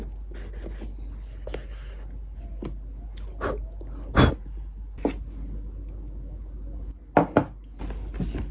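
Cloth rubbing a thick waxy shoe cream into a leather boot. A few sharp knocks stand out, the loudest about halfway through and near the end, as the boot is handled and set down.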